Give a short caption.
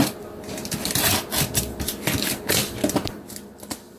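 Handling of a cardboard parcel and its packing: scattered light clicks and knocks with a few short rustling, scraping bursts as the box is worked open.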